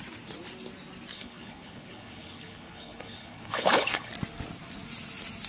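A hooked fish thrashing at the surface of a pond, a short burst of splashing about three and a half seconds in.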